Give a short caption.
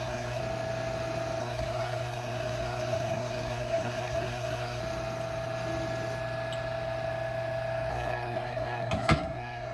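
Small metal lathe running steadily with a constant whine and low hum while a jobber-length twist drill in the tailstock chuck bores into the spinning shaft.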